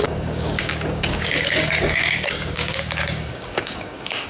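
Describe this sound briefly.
Kitchen clatter during cooking prep: a knife, bowls and utensils clicking and knocking many times.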